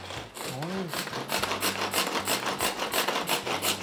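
Pull-cord manual food chopper worked with quick repeated yanks of its string, the spinning blades whirring and rasping through the food in the bowl. The strokes come fast and even, starting about half a second in.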